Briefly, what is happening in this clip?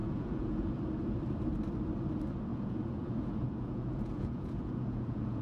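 Steady low drone of a moving car, engine and tyre noise heard from inside the cabin.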